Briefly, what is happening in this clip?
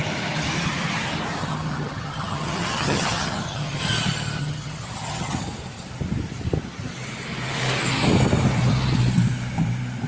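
Road traffic passing close by: motorcycles, cars and trucks going by one after another over a steady engine hum.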